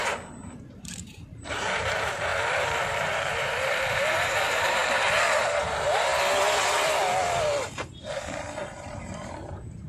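Electric motor and gear train of an MN99S 1:12 RC crawler whining under throttle, the pitch wavering up and down as it crawls, with gritty tyre noise on dirt underneath. After a short burst and a gap at the start it runs steadily, drops off sharply about eight seconds in, and runs quieter after that.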